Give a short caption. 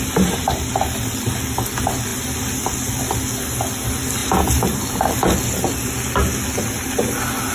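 Chopped onions and spices frying in oil in a frying pan while being stirred.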